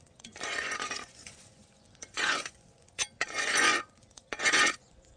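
A long-handled oven rake scraping hot embers and ash across a stone slab: four rough strokes about a second apart, with light clicks of coals between them. The hot stone is being cleared so bread can be baked on it under the ashes.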